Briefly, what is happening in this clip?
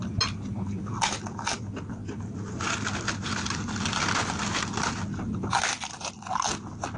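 Close-up eating sounds of instant noodles from a glass bowl: a few sharp clicks of a metal spoon against the glass and chewing.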